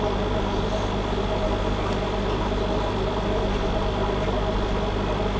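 Steady low hum with a faint high-pitched whine: background room noise.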